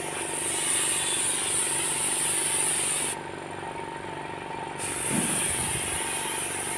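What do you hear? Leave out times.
An air compressor runs steadily.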